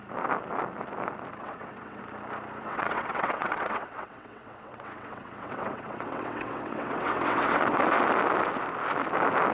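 BMW HP2 Enduro's boxer twin running on a rough dirt trail, heard through wind buffeting on a helmet camera. The noise swells and drops several times and is loudest about seven and a half seconds in.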